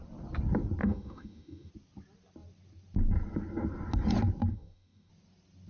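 Handling noise of a camera being set up on a kayak: knocks, bumps and low rumbling thuds in three bursts, the middle one the longest.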